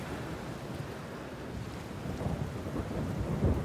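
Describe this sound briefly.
Steady heavy rain with rolling thunder: low rumbles swell and fade several times.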